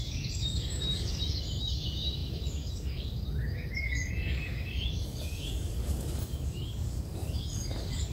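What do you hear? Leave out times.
Songbirds singing, a busy mix of short, varied high twittering phrases that go on throughout, over a steady low rumble.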